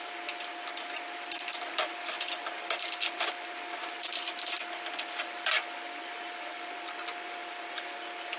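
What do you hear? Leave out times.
Irregular clicks, knocks and light rattles of plastic and metal parts as a McCulloch Pro Mac 605 chainsaw is put back together by hand (guide bar, chain and covers fitted), over a faint steady hum.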